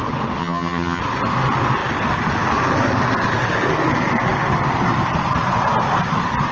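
Model train running on its track, heard close up from a camera riding on the train: a steady rolling hum of wheels on rails and motor, rising a little midway, with a few faint clicks over the rail joints.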